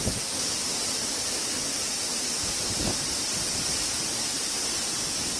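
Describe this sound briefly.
Waterfall crashing onto rocks: a loud, steady rushing of falling water.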